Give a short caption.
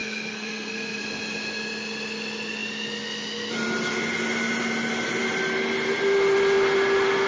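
Military jet engines running on the flight line.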